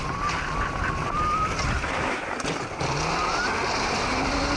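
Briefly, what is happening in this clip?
Homemade electric dirt bike pulling away and riding along a dirt forest trail.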